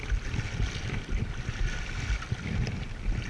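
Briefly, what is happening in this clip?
Selway Fisher Wren canoe being paddled: the paddle dips and pulls through calm water and water washes along the hull, with some wind on the microphone.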